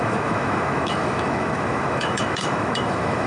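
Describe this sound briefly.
Scattered sharp metal clicks and clinks as snap ring pliers and a screwdriver work a steel snap ring into its groove in a trailer wheel hub, over a steady background hum.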